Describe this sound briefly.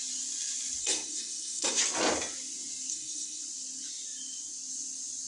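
A ladle clinking and scraping against a frying pan a few times as fried yam pieces are lifted out of the hot oil, with a faint sizzle of oil underneath. The clinks come in a cluster early.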